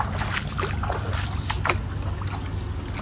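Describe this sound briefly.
Barefoot footsteps wading and splashing through shallow water and stepping over roots and leaf litter, with scattered sharp snaps and crackles of brush over a steady low rumble.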